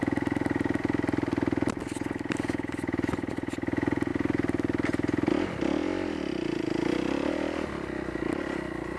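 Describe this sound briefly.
Kawasaki KX250F four-stroke single-cylinder motocross engine running while riding.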